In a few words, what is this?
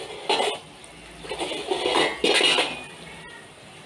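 cookware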